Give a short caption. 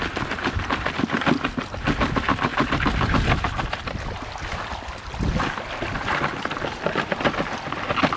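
A bucketful of live signal crayfish being tipped and handled: dense runs of fine clicking and scrabbling from the shells, with water sloshing underneath.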